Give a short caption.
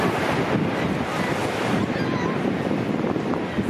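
Steady loud rush of Niagara's Horseshoe Falls close at hand, mixed with wind on the microphone.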